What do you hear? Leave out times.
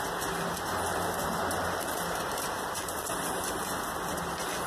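Horse walking on loose sand: irregular soft crunches and clicks of hooves over a steady outdoor hiss.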